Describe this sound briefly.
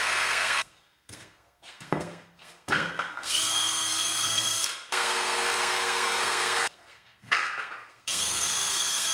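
Power tools working expanded PVC sheet: a jigsaw cutting out letter shapes and a DeWalt cordless drill/driver boring holes through them.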